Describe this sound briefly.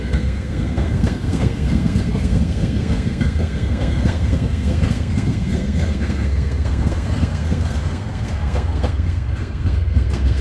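DR1AC diesel multiple unit passing close by: a low rumble of the approaching train.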